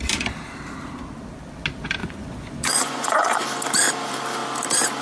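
Scattered small clicks and knocks from hands working on a plastic device and a powered screwdriver, with a short, louder rattling burst about two and a half seconds in.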